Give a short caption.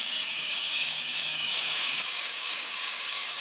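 A 4.5-inch Milwaukee angle grinder running under load, its abrasive wheel grinding metal samples for a spark test: a steady, high-pitched grinding noise.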